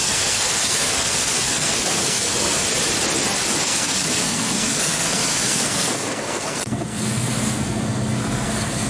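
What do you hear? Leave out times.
Wind rushing over the microphone aboard a moving boat at sea.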